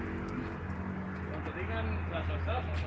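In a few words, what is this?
vehicle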